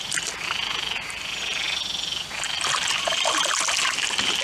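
Frogs calling in two long trills, one after the other, with faint splashing and trickling water in the second half.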